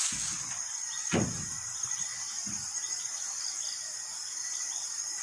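Night insects trilling steadily and high-pitched, with one sharp knock about a second in and a few soft bumps after it.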